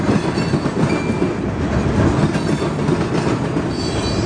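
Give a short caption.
Freight train of hopper cars rolling past steadily, its wheels clicking over the rail joints, with short high wheel squeals now and then.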